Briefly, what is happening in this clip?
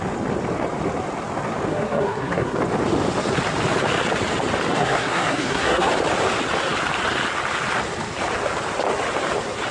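Wind rushing over the microphone from a moving vehicle, with the vehicle's running and road noise beneath: a steady rush that swells and eases.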